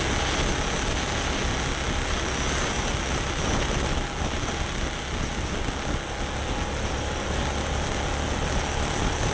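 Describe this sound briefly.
Cagiva Navigator motorcycle's V-twin engine running steadily at road speed, with wind rushing over the microphone.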